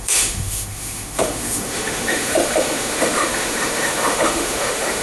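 A switch clicks sharply about a third of half a second in, then about a second later the Star Lite moving-head beam light starts up: a steady fan-and-motor hum with light ticks as it powers on.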